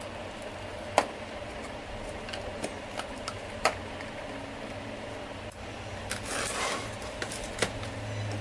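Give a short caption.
Scattered clicks and knocks of hard plastic parts being handled and fitted together: a plastic motor housing and PVC pipe fittings set against a clear plastic tub.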